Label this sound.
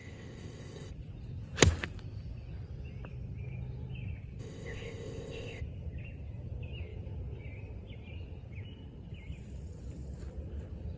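golf shot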